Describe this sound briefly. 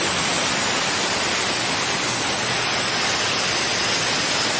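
Hand angle grinder with a diamond turbo blade cutting a slot into a concrete floor, a vacuum drawing the dust through a hose on the blade guard: a steady, even rush of noise.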